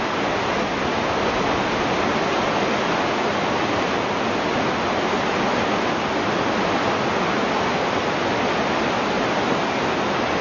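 Waterfall: water falling down a steep rock face onto the rocks below, a loud, steady rush with no breaks.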